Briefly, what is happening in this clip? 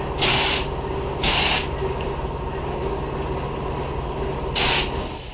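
Gravity-feed spray gun hissing in short trigger bursts, spraying 2K reducer to melt the new clear coat's edge into the old.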